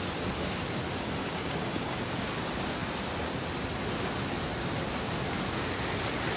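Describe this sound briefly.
Flash-flood torrent of muddy water rushing through a street, a loud, steady, churning rush of water.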